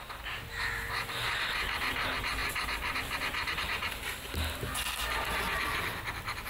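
Black marker pen scribbling on paper in rapid back-and-forth strokes, shading a small area solid black.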